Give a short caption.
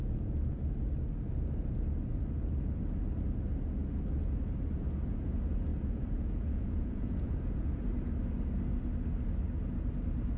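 Steady low road rumble and engine hum inside a moving car's cabin, with tyre noise from the rain-wet road.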